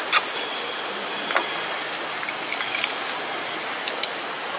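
Steady high-pitched insect chorus, typical of crickets or cicadas. There is a faint click near the start and a sharper single click about one and a half seconds in.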